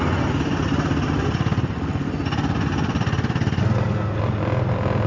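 Small petrol engine of a Tomorrowland Speedway car running with a rapid, rough chugging. About four seconds in, its note grows louder and steadier as it picks up.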